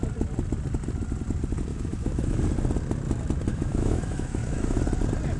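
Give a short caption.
Trials motorcycle engine running steadily, a fast even firing beat over a low rumble.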